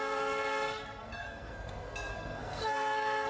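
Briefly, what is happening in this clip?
Diesel freight locomotive air horn sounding the grade-crossing signal, long, long, short, long, as the locomotives pass close by with their engines running. After the last blast, the freight cars roll past, with steady wheel noise and scattered clicks of wheels over the rail joints.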